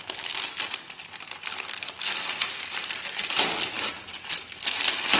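Thin plastic courier mailer bag being pulled open and crumpled by hand: a dense crinkling and crackling of plastic, with louder rustles about three and a half seconds in and again near the end.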